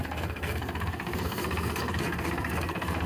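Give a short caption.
Powertrac Euro 50 tractor's diesel engine running steadily as the tractor drives slowly, with a clattering knock typical of a diesel.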